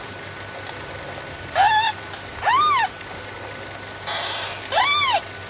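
Newborn Bengal kittens, four days old, mewing: three short high-pitched mews, each rising and falling in pitch, at about one and a half, two and a half and four and a half seconds in.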